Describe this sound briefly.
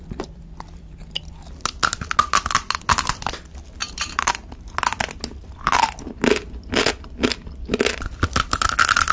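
Close-miked eating of candy and chocolate.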